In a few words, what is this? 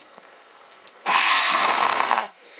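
drink can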